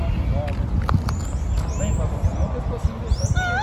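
Wind rumbling on the microphone outdoors, with small birds chirping now and then. A louder wavering call rises and falls twice near the end.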